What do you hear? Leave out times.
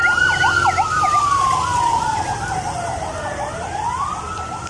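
Police escort siren wailing.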